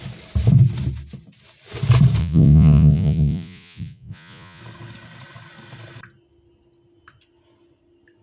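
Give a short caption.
Kitchen tap water running over apples in a plastic colander.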